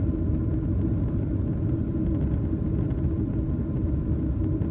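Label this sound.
jet engine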